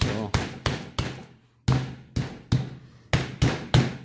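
Chicken breasts in a plastic bag being pounded flat with a flat-based meat pounder on a plastic cutting board: a steady run of dull strikes, about three a second, with a brief pause a little before halfway.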